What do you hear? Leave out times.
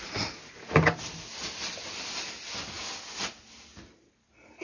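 Metal dishes and pots being handled: rustling and scattered knocks.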